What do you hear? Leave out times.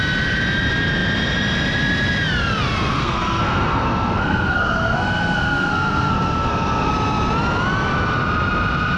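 Model jet's engine heard from on board in flight.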